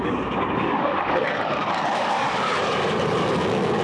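F-104 Starfighter's J79 turbojet running in afterburner as the jet flies past, a loud steady rush with a tone that slides down in pitch about halfway through.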